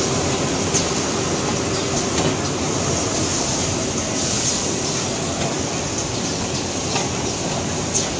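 Single-roll toilet paper packing machine running: a steady mechanical noise with occasional short sharp clicks.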